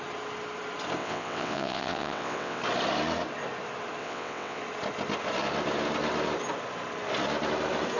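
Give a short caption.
Six-wheel dump truck's diesel engine revved hard in repeated bursts as its rear wheels spin and slip in deep mud.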